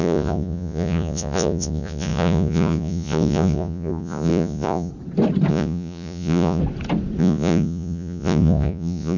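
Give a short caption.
Small waves slapping against the hull of a small flat-bottomed boat.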